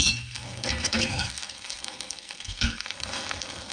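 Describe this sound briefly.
Butter sizzling and crackling in a cast-iron skillet as two slices of white bread toast in it. Occasional clicks and scrapes come from metal tongs moving the bread in the pan.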